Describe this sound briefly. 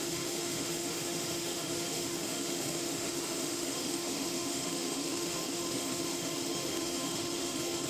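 Grain-processing machine running with a steady hum and hiss as rice grains stream from its chute.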